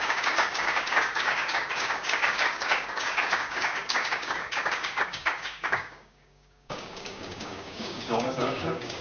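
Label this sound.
applause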